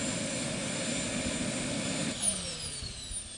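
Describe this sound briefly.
Small model jet turbine engine running on the ground.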